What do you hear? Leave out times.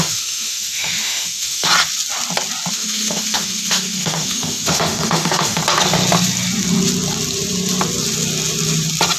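Food frying with a steady sizzle in a large flat pan, while a metal spatula chops and scrapes through it with quick, irregular clacks against the pan. This is the clatter that gives taka tak its name.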